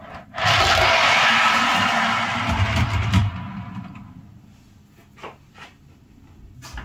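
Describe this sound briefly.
An HO scale model covered hopper car rolling along freshly laid model railroad track.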